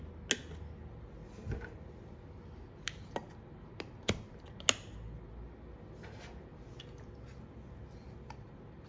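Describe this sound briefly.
Plastic lids being set onto and adjusted on the ceramic cups of a natto maker: scattered sharp clicks and taps, about a dozen.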